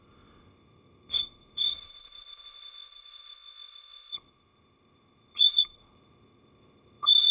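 A high-pitched whistle blown in four blasts: a short one, a long steady one of about two and a half seconds, then two more short ones.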